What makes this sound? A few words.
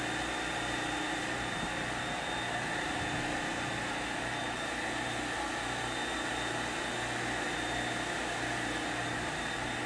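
carpet extractor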